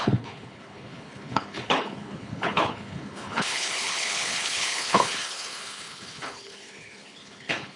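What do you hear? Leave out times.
Heavy sawn log blocks being tipped, rocked and set down on a sawdust-strewn concrete floor: a series of wooden knocks and thuds.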